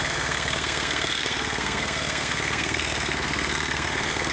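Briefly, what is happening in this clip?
Reaper binder's small engine running steadily.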